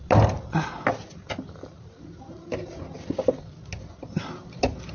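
A screwdriver levering a rubber exhaust hanger onto its hook under a car: a sharp knock about a third of a second in, then scattered clicks and scrapes of metal tool against the exhaust and rubber.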